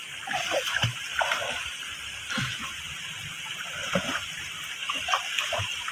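Shallow stream water flowing steadily, with small, irregular splashes as a child crawls and paddles through it.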